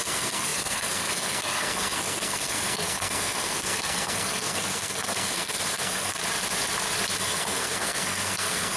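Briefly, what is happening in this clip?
Chicken pieces sizzling steadily as they fry in oil in a pan, with now and then a short click or scrape of a utensil turning them.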